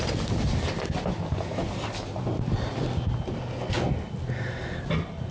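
Footsteps and light knocks and clicks of handling, with one sharp click about two and a half seconds in.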